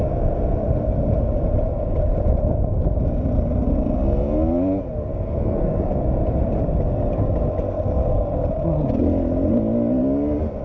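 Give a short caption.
Sherco 300 SE-R two-stroke enduro motorcycle engine running under load, heard close up from a camera mounted on the bike, its revs rising and falling with the throttle.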